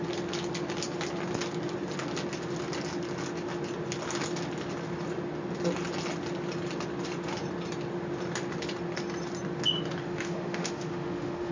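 Rummaging: small objects clicking and rattling as things are moved about by hand, with one sharper click about nine and a half seconds in, over a steady hum.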